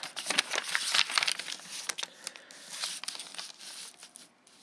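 Paper pages of an instruction booklet being turned and handled, crinkling and rustling in a run of quick crackles that thins out and quietens near the end.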